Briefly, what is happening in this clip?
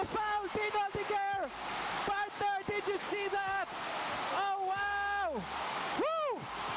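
Basketball arena crowd roaring and cheering a made shot and foul, with a commentator's voice shouting excitedly over it, from an old TV broadcast.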